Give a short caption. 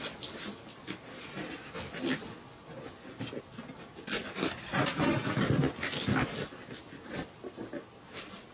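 Scissors cutting packing tape on a cardboard box and the flaps being pulled open: scattered scratching, rustling and sharp clicks in a few clusters.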